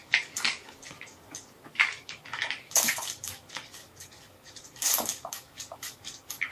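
Handling noise close to the microphone: an irregular string of sharp clicks, taps and rustles, with a couple of louder crackles about three and a half and nearly five seconds in.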